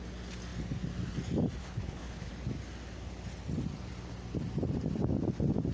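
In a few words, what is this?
wind noise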